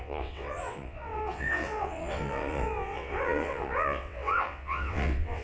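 A litter of newborn Weimaraner puppies whimpering and squeaking while nursing: many short, overlapping squeals that rise and fall in pitch, loudest around three and a half seconds in.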